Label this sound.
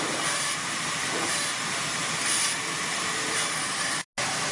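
machine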